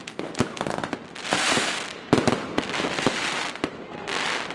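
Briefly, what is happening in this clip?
Fireworks and firecrackers banging non-stop all around.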